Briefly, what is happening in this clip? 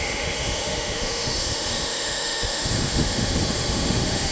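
Handheld electric massager buzzing steadily as it is pressed and moved over a patient's chest for chest vibration therapy.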